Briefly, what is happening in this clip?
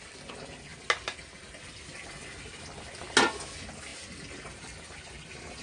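Radish greens boiling in a large aluminium cauldron over a wood fire, a steady wash of boiling water, with a wooden paddle knocking against the metal pot several times as they are stirred.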